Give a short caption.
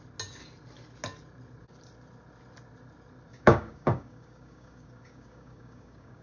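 Metal spoon clinking and scraping in a glass mixing bowl while a mixture is stirred and scooped out.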